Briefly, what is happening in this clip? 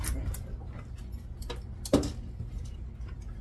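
Irregular clicks and taps of hand tools and parts as an electric motor is worked apart by hand for its copper.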